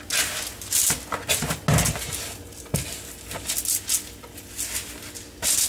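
Hands mixing soft, wet bread dough in a bowl: irregular squishing and slapping strokes, with one heavier thump about one and a half seconds in.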